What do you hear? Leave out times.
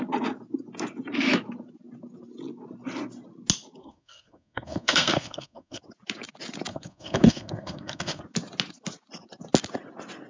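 Rustling and scraping handling noises with scattered clicks and a few sharp knocks.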